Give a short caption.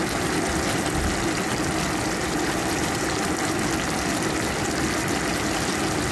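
Marinated chicken pieces frying in oil in a pan, a steady sizzle.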